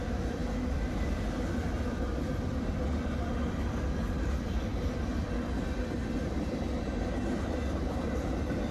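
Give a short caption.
Freight train boxcars rolling past at a grade crossing: a steady, unbroken rumble of steel wheels on the rails, heaviest in the low end.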